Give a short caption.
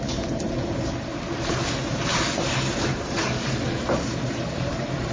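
Battered chicken in sweet and sour sauce sizzling in a steel wok as it is stirred and tossed.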